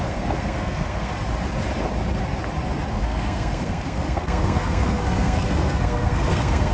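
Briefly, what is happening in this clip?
Inside the cab of a 2012 Peterbilt 389 semi-truck cruising at highway speed.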